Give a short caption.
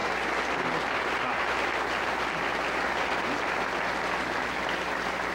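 Large audience applauding, a dense sustained clapping.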